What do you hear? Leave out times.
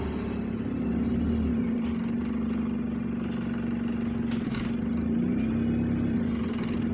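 Double-decker bus's diesel engine running under way, heard from inside the upper deck.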